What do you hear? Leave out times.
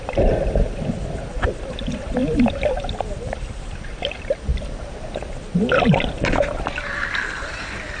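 Seawater sloshing and gurgling around an action camera dipping in and out of the surface.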